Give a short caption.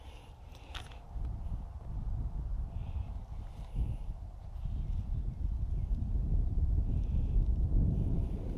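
Wind buffeting the camera's microphone.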